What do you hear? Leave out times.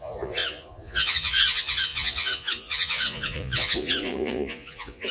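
Birds squawking and chattering in quick runs of sharp, high calls.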